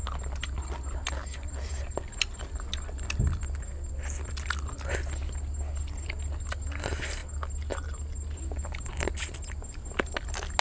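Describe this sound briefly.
Eating shellfish by hand from a spicy seafood salad: scattered sharp clicks of shells being picked up, knocked and cracked, with chewing.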